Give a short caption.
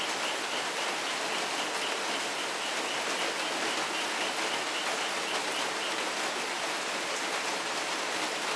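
Heavy rain pouring down steadily, with frogs calling through it.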